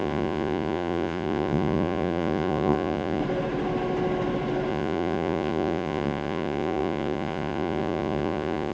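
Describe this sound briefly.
Erkunt Nimet 70e tractor engine heard from inside the cab, running at a steady speed while the tractor drives across a worked field. A few sharp knocks or rattles come through.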